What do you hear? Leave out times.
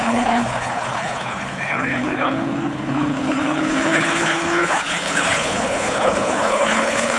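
Several road-going saloon cars racing on a short oval, their engines revving up and dropping away over and over as the cars accelerate down the straights and lift for the corners, with the sound of more than one car overlapping.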